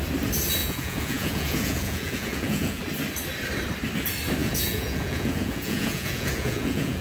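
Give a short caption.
Freight cars of a Norfolk Southern manifest train rolling past: a steady low rumble of steel wheels on rail, broken by frequent clicks and clanks.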